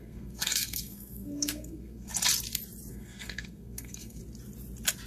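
Half a lemon squeezed by hand over a bowl of marinated chicken: a few short, wet squelches as the fruit is pressed and its juice runs out.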